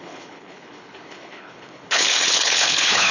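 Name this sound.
impact wrench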